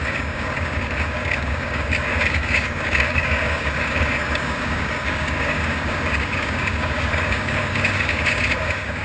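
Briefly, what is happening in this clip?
Harley-Davidson FXR V-twin engine running as the motorcycle rides along, with wind and road noise.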